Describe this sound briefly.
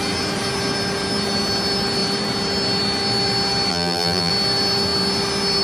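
Woodmaster 5-axis CNC router running.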